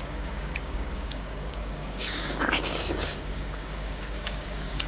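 Close mouth sounds of a person chewing juicy, fibrous soursop pulp: scattered small wet clicks and smacks, with a longer hissing suck about halfway through.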